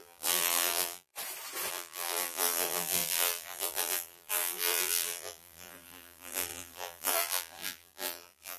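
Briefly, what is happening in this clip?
Latex modelling balloons squeaking and rubbing against each other as they are twisted and bent into shape by hand, in a long string of irregular bursts.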